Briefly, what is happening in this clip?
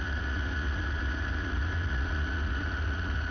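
Light turbine helicopter in flight, heard from inside the cockpit: a steady high turbine whine over a constant low rumble.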